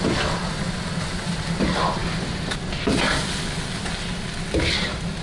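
Metal ladle scooping hot sauce out of a wok on a gas burner and pouring it into a bowl, the sauce sizzling in the wok. The ladle scrapes and knocks against the wok about four times, loudest a little past three seconds in.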